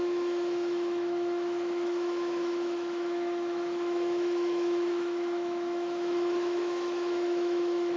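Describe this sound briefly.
Vintage Fantom Thunder vacuum cleaner motor running with a steady high whine.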